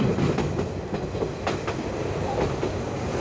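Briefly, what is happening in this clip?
Diesel railcar running along the track, heard from on board: a steady rumble of wheels on rail.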